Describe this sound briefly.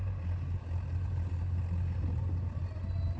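JCB 3DX backhoe loader's diesel engine running steadily with a deep hum.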